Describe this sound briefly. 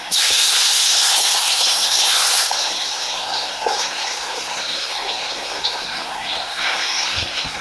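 Marinated chicken pieces deep-frying in hot oil in a kadai: a steady sizzle with scattered crackles.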